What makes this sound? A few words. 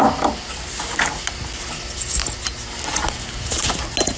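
knocking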